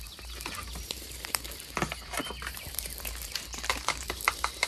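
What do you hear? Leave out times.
Stickers being peeled from a sticker sheet with metal tweezers and pressed onto a paper page: a run of small clicks, crackles and taps.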